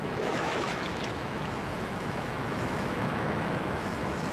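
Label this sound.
river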